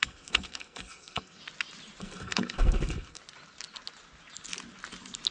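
Birds pecking and scrabbling at seed on a feeder: irregular sharp taps and clicks, with a low thump about two and a half seconds in.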